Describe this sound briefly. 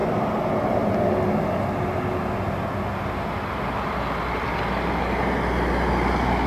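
VDL Citea SLE-129 Electric battery bus driving past at close range.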